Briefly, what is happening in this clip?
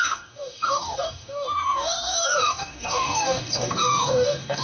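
A litter of eight-week-old border collie–basenji mix puppies whining and yipping together, many short rising-and-falling cries overlapping, with a few louder, sharper yelps.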